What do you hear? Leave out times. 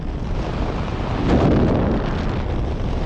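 Wind rushing over the camera's microphone during flight under an open parachute canopy.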